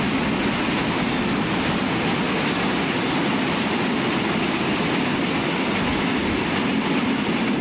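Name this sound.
freight train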